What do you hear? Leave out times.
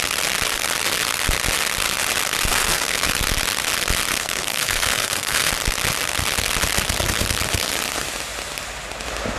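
Ground fountain firework spraying sparks with a dense, continuous crackle.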